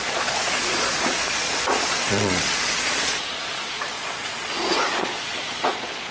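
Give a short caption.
Duck meat sizzling on a tabletop grill plate, a steady frying hiss, with a few light clicks of utensils.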